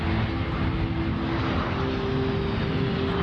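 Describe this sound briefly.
Jet aircraft landing: a steady rushing turbofan noise with a low steady hum.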